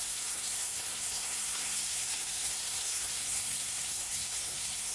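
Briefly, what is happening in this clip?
Fish pieces frying in hot oil in an iron wok, a loud, steady sizzle.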